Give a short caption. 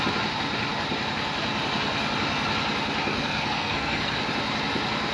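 Large vertical band saw running and ripping a rain tree plank as it is fed through, a steady, dense machine noise with a high tone running through it.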